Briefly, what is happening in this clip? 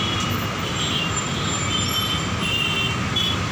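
Road and wind noise from an open rickshaw driving through traffic.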